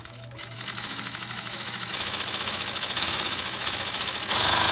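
Industrial sewing machine stitching leather for a hiking-boot upper: a fast, even run of needle strokes that grows louder as it speeds up, is loudest just before it stops near the end.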